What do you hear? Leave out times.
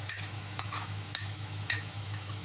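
Onion-tomato puree hitting a hot, dry metal kadhai with no oil.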